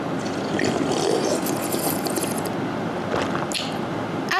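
Sips and swallows of soya bean drink from a can, a sharp click about three seconds in, then a short voiced exclamation just before the end.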